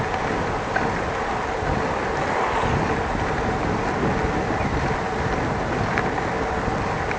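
Steady wind rush and rolling noise from a moving bicycle, buffeting the microphone, with a faint steady hum.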